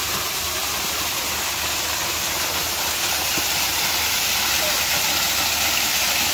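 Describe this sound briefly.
Artificial rock waterfall pouring into a pond.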